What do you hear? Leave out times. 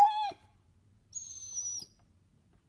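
Shar-Pei puppy whining and yelping: high, sliding cries, most falling in pitch, in runs of several calls with short pauses between them.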